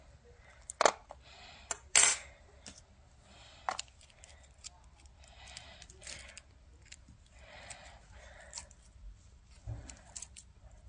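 Sharp light clicks and taps of plastic and tweezers against clear plastic tubs, the loudest about two seconds in, followed by soft squishing as fingers press into clear slime in the tub.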